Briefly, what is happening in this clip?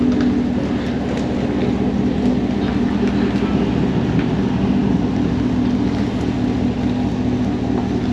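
Farm machinery engine running steadily at low speed with an even drone as a welded piece of old equipment is backed slowly out of the shop.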